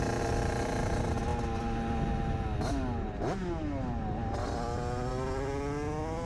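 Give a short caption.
Rieju MRT Pro's two-stroke engine, built up with an 86 cc Top Performance aluminium cylinder kit, 24 mm PWK-type carburettor and Voca 80/90 exhaust, running at high revs under way.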